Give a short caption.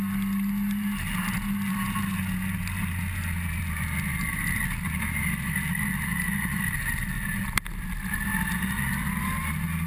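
Yamaha FZ1's inline-four engine running under way.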